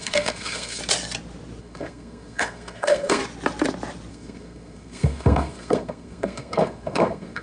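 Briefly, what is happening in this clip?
Tableware being handled on a table.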